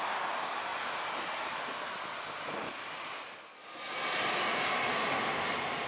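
Airbus A320 jet engines running at take-off power, a steady roar. It dips briefly about three and a half seconds in, then returns louder and hissier as the airliner rotates and lifts off.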